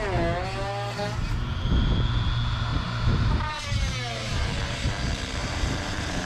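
Small high-speed rotary tool with a cut-off wheel cutting a slot in a plastic bumper trim piece. Its motor whine dips and climbs in pitch several times as it cuts.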